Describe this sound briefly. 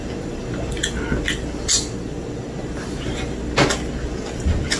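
A person chewing tteokbokki rice cakes and gimbap, with irregular sharp clicks from the mouth and the wooden chopsticks.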